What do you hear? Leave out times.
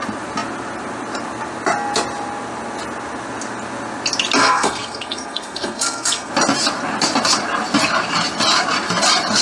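Metal ladle knocking and scraping inside a black wok as oil is spread around it.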